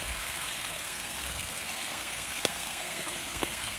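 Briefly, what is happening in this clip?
Small woodland stream splashing down a rocky cascade.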